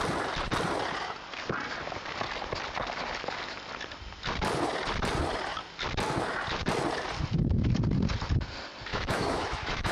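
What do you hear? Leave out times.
Shotgun fired repeatedly, heard close up from the shooter's position, in quick strings of several shots with short breaks between the strings.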